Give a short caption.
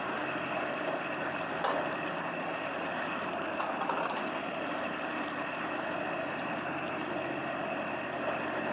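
Steady drone of passing inland river boats' engines, with a faint high steady whine over it and a few sharp clicks scattered through.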